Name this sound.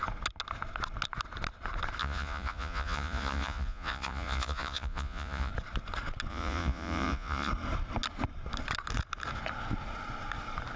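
dirt bike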